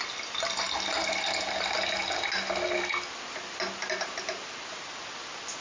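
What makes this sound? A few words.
pouring liquid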